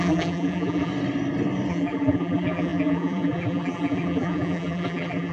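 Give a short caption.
Hyundai crawler excavator's diesel engine and hydraulics running steadily while it digs and loads earth into a tipper truck, with a few sharp knocks from the bucket and falling earth.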